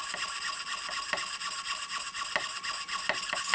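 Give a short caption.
Jeweller's saw cutting through a piece of mother of pearl.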